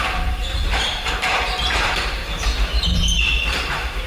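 Squash ball knocking off racquet strings and court walls in a rally, a series of sharp knocks with a hollow echo, mixed with short squeaks of sneakers on the hardwood court floor.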